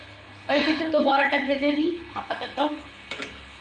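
A voice speaking briefly for about two seconds, over a faint steady sizzle of battered vegetables frying in oil in a pan. A couple of sharp clicks come near the end.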